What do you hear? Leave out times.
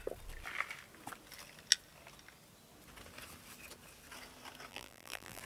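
A wooden rod knocking against flagstones as it tamps soil into the joints between them.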